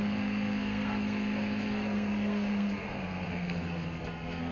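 Four-cylinder engine of a BMW E36 318is rally car under load at high revs, heard from inside the cabin. About three seconds in the revs drop a step and the engine runs on steadily at the lower pitch.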